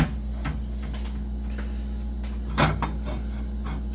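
Two knocks over a steady low hum: a sharp one just after the start and a softer, duller one about three seconds in.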